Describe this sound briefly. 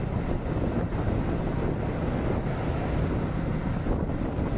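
Wind buffeting the microphone of a riding motorcycle, with the steady running of the bike and road noise underneath.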